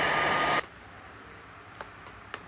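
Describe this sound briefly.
Electric heat gun blowing hot air: a steady fan whine over a rush of air.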